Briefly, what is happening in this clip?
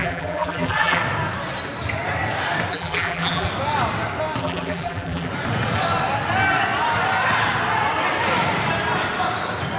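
Basketball game on a hardwood gym floor.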